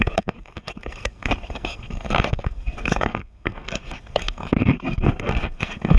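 Handling noise on the camera's own microphone: irregular crackling, scraping and knocking as the camera is rubbed and moved about in the hand.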